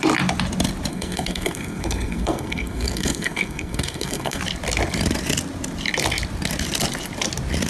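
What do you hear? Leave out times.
Snap-off utility-knife blade shaving flakes and curls off a bar of dry soap.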